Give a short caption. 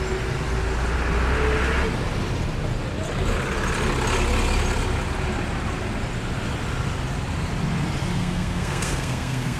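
Street traffic: a steady low engine rumble as several vehicles pass.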